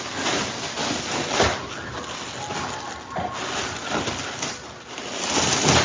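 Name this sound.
plastic bag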